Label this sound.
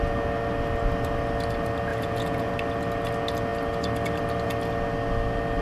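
liquid pouring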